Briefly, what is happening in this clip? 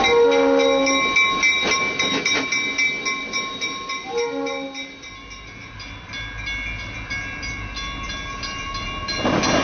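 EMD GP38-2 diesel freight locomotives.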